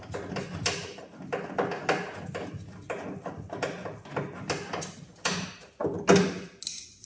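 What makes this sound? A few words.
hand tool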